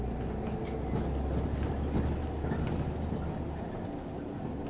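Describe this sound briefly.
Cabin of a SOR C 9.5 diesel bus under way: engine drone and road rumble with interior rattles.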